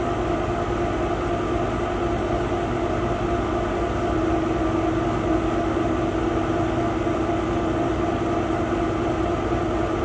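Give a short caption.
A 100-watt laser cutter running while it cuts MDF sheet.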